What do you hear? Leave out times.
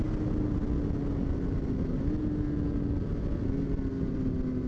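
Sport bike engine running at cruising revs under heavy wind noise.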